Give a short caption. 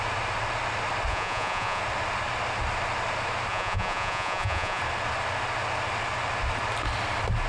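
Steady background hiss of an open microphone in a quiet room.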